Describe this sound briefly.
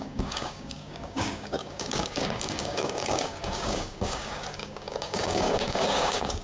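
Box cutter slicing and tearing the packing tape off a cardboard parcel, with irregular scrapes, clicks and crinkling of the taped cardboard.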